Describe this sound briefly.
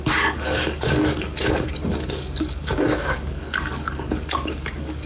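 Close-miked eating: chewy braised intestines in chili oil sucked in with wet slurps and chewed with moist, clicking mouth sounds. Chopsticks clink against the metal pot. The sounds come in bunches of rapid smacks and slurps, with quieter chewing between.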